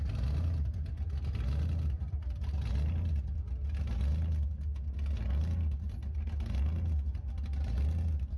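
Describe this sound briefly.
Supercharged V8 of a Chevrolet Chevelle rolling slowly past, a deep, loping low rumble that pulses unevenly, typical of a big-cam engine barely off idle.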